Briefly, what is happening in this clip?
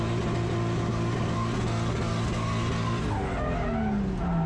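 Drift car engine revving over a steady idling engine, with tyres squealing as the car slides. The revs fall away, climb again.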